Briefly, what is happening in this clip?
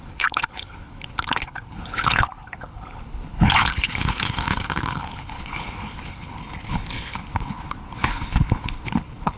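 Water rushing and splashing around a camera riding down a waterslide.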